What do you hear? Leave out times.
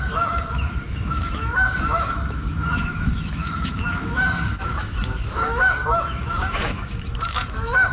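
Canada geese calling, a steady run of short honks repeated again and again, over a low rumble.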